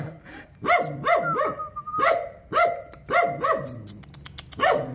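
A white medium-sized dog barking repeatedly, about eight sharp barks, often in quick pairs, with a short lull near the end before one more bark. These are warning barks at an unfamiliar person approaching it.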